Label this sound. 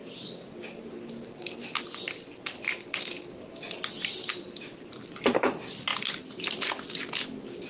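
soaked soap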